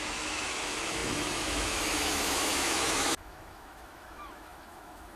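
A loud rushing roar growing steadily louder, cut off suddenly about three seconds in, leaving a much quieter background with a brief faint rising note.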